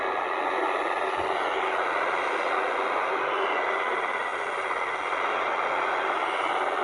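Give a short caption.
Tecsun R-909 portable shortwave radio's speaker playing the Chinese Firedrake jammer on 9970 kHz, with the set's DX switch on DX.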